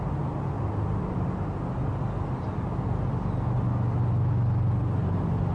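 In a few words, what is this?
motor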